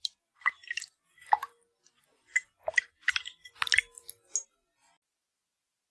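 A loose run of short clicks and taps, unevenly spaced, several with a brief ringing tone.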